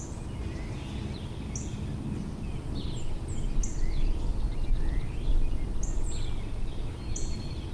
Soundscapes > Nature
Woodpecker in my backyard pecking away at a maple tree.
Birds, Nature, Backyard, Woodpecker, Environment, Peaceful, Forest